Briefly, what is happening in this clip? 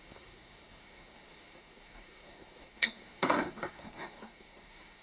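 Metal hand tools and outboard engine parts clinking and knocking on a workbench during a teardown: irregular sharp clinks, a few of them loud, with a couple of short rattles.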